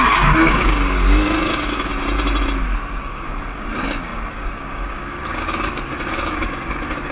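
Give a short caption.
Yamaha Banshee quad's two-stroke twin engine revving up and down while being ridden through sand, running steadier for a stretch mid-way.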